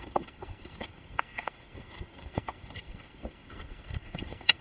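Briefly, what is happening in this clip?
Pencil ticking and scratching as lines are drawn along a metal square across wooden boards.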